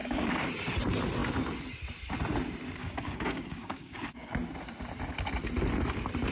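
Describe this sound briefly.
Mountain bike descending loose dirt and rock: tyres crunching and skidding with rattling knocks from the bike, the sound swelling and fading and breaking off abruptly a few times.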